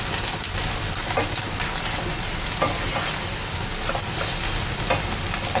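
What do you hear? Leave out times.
Egg omelette pieces frying and sizzling steadily in a pan, with scattered scrapes and taps of a spatula against the pan as the pieces are turned.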